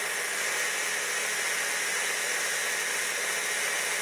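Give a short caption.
Small stick blender with a mini chopper bowl running steadily, so loud, blending thick walnut and parsley pesto. A constant high whine rides over the motor noise.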